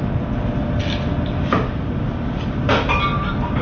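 Glass liquor bottles knocked and set down on a bar counter: four separate knocks, the one about three seconds in with a short glassy clink, over a steady background hum.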